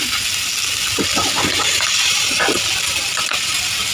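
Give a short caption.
A man drinking from a thin plastic cup: sharp clicks and swallowing sounds from his mouth and the cup.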